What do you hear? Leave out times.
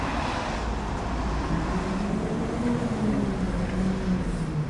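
Bus engine running with rumbling road noise.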